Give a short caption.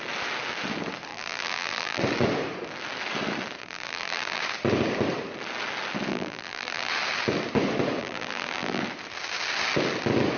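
Consumer firework cake firing: about a dozen launch thumps at uneven spacing, some in quick pairs, with continuous crackling from the bursting stars overhead.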